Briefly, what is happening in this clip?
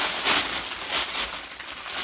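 Paper shopping bag and the wrapping around an item crinkling and rustling in irregular bursts as the item is pulled out and unwrapped.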